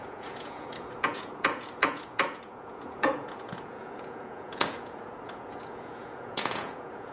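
Hand wrench working the wheel hub bolts loose from behind the steering knuckle: sharp metal clicks, about two or three a second at first, then single clicks a second or more apart and a brief metallic rattle near the end.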